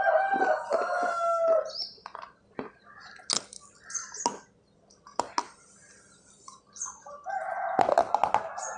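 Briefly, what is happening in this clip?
Close crunching and chewing of a snack bar, in sharp clicks.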